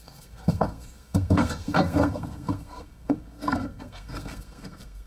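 Wooden pieces and small metal marking tools handled on a workbench while marking out: an irregular run of light knocks and clinks with some scraping and rubbing, busiest in the first half.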